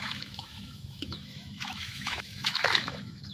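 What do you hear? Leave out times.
Footsteps wading through shallow water and thick grass, with irregular splashing, sloshing and rustling.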